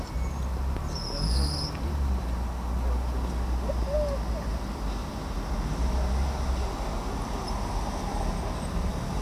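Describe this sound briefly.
Street traffic ambience picked up by an action camera's microphone.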